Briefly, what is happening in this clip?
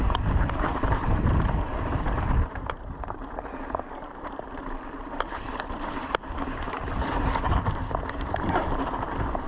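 Mountain bike rolling down a leaf-covered dirt trail: tyre noise over leaves and dirt with wind buffeting the microphone, and occasional knocks and rattles from the bike.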